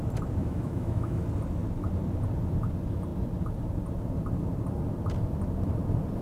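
Road and engine noise inside the cabin of a Bentley Bentayga First Edition at highway speed: a steady low rumble with faint ticking about twice a second. Near the end the twin-turbo W12's note swells as the car starts accelerating hard.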